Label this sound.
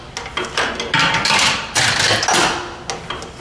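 vending machine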